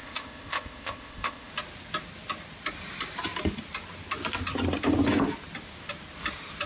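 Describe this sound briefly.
The movement of an antique 18th-century Black Forest bracket clock ticking steadily and evenly as its pendulum swings.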